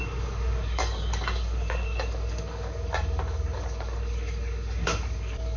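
A knife cutting a green vegetable by hand, with pieces dropping into a steel bowl. There are about six sharp metallic clinks, the loudest about a second in and near the end, over a steady low hum.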